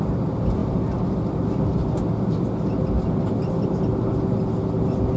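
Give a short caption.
Inside an airliner's cabin while taxiing: the underwing turbofan engines at idle give a steady low rumble with a constant hum in it, mixed with cabin air noise.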